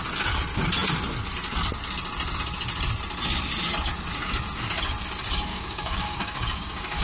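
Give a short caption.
Sonalika DI-35 tractor's diesel engine chugging steadily under load in soft ploughed soil, surging louder briefly a few times.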